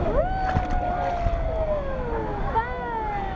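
Voices without clear words: one long drawn-out call held for about two seconds and slowly falling in pitch, then shorter calls near the end, over a steady rush of moving water and background noise.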